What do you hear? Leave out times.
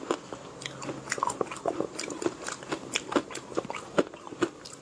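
Close-miked crunching and chewing of small round yellow balls of food: many sharp, irregular crunches from bites, one after another.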